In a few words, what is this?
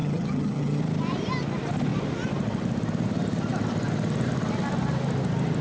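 motorcycle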